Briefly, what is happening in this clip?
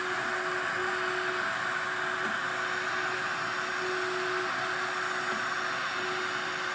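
Chovery CL.1 window-cleaning robot running on a glass pane: its suction fan makes a steady whirring hiss with one constant hum note, holding it to the glass as it crawls. It is working as it should.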